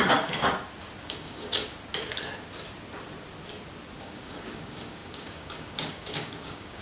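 Light metallic clicks and clinks as the cast hand wheel of a tap grinding attachment is slid back onto its shaft and its retaining nut is started by hand. A handful of short, irregularly spaced clicks with quiet between them.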